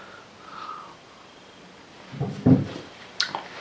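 A man sipping beer: quiet for the first two seconds, then a short breath out through the nose a little over two seconds in, and a couple of small mouth clicks near the end as he tastes it.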